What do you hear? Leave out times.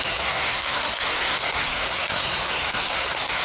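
Steady rain, with many individual drops striking close by as sharp ticks over an even hiss.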